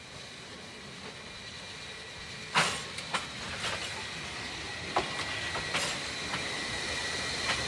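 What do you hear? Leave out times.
Former Keihan 3000-series electric train running past close by: a string of sharp clacks from the wheels over the rail joints, with steady high-pitched whining tones.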